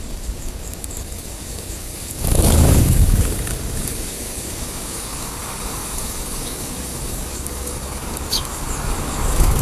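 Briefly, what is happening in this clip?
Eurasian tree sparrows feeding on scattered seed, with faint high chirps.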